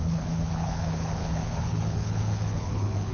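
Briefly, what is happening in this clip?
Steady low engine hum.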